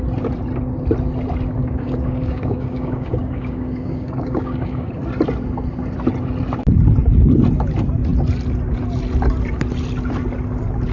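A kayak's electric motor humming steadily while the kayak moves over choppy water, with wind buffeting the microphone about six and a half seconds in and again near the end.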